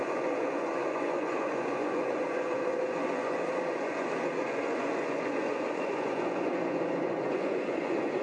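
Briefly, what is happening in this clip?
An engine running steadily at a constant speed, with no change in level.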